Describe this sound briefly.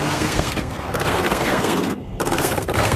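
Film-soundtrack automatic rifle fire: repeated bursts of rapid shots.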